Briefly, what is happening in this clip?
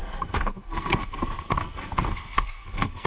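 Heavy breathing through a gas mask, loud and rough, mixed with many quick clicks and knocks.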